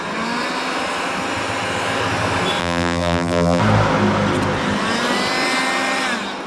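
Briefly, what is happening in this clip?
Handheld electric heat gun running, its fan motor giving a steady whine over a rush of blown air while it warms vinyl tint film on a car headlamp.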